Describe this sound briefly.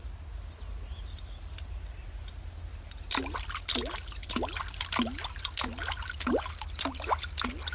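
A hooked fish thrashing at the pond surface as it is pulled in.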